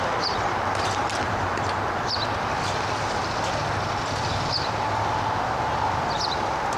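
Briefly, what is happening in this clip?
Tennis balls struck back and forth in a rally on an outdoor hard court.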